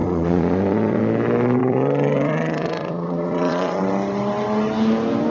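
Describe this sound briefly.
A supercar's engine accelerating hard away.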